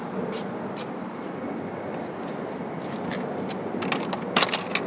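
Phone being handled and moved: a steady background rumble with scattered clicks, and a cluster of rubbing knocks and clicks about four seconds in.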